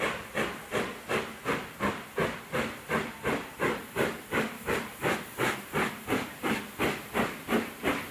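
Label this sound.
steam locomotive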